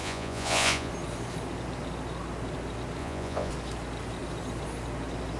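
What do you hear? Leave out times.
A gloved hand handling seashells in a resin-filled plastic mold.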